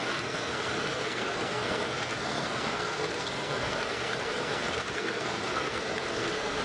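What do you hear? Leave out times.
A model train, a diesel locomotive pulling passenger cars, rolling past close by on the layout track, its motor, gears and wheels running over a steady background noise.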